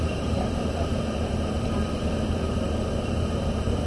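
Steady background hum and hiss with no distinct events: room tone.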